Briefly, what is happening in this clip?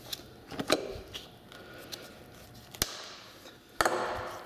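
Plastic case of a vehicle charcoal (EVAP) canister being cut and pried apart with pliers.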